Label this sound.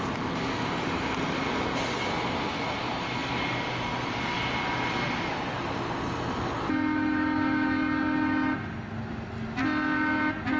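rail machine horn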